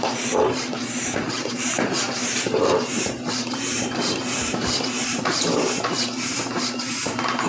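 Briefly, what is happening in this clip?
Bicycle inner tube being pumped up by hand.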